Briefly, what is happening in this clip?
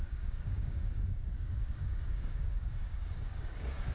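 Hero Xpulse 200 4V's single-cylinder engine running through its stock exhaust at a steady riding pace, mixed with heavy wind noise on the microphone.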